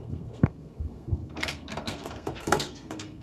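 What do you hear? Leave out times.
Phone handling noise: an irregular run of clicks, knocks and rubbing against the microphone.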